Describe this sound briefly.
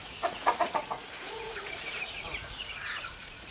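Chickens clucking.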